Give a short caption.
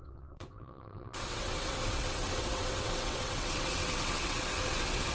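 Honda Accord being started and run from inside the cabin.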